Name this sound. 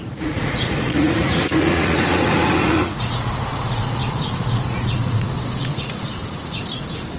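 car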